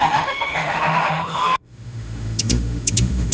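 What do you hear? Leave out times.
Waterfowl calling.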